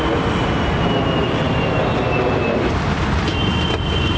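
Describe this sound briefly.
Steady, loud road traffic noise, with a faint high whine near 3 kHz that slides slightly down.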